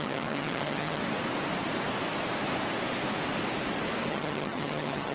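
Ocean surf washing through the shallows, a steady even rush of water.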